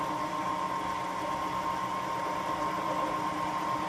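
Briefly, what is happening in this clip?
Vertical milling machine running steadily, its face-mill cutter working a long metal workpiece under coolant: an even mechanical hum with a constant high whine.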